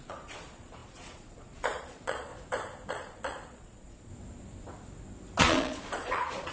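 Table tennis rally: the ball clicking off the paddles and table in quick alternation, about two hits a second, then a gap of nearly two seconds and a much louder hard hit about five and a half seconds in, followed by a few more quick clicks.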